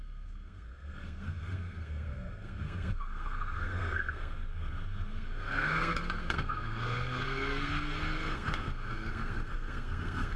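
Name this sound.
car engine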